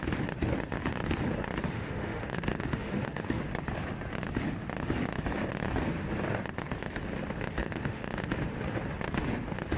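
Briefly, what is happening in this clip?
Aerial fireworks bursting in quick succession: a dense, unbroken run of sharp bangs with no pause.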